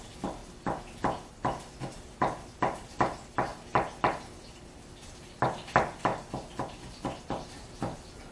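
A quick series of sharp knocks, about two to three a second, in two runs of a few seconds each with a short pause between, and a couple of fainter knocks near the end.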